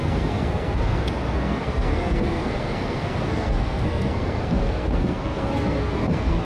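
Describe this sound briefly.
Low wind rumble on the microphone over the wash of ocean surf, with faint voices of passersby.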